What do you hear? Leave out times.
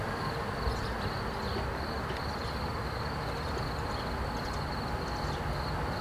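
Steady outdoor background noise: a low rumble and hiss, with a thin, constant high-pitched whine over it.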